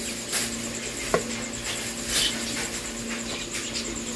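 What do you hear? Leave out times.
Crickets or other night insects trilling steadily in a fast pulsing rhythm, over a steady low hum. A few sharp knocks and slaps.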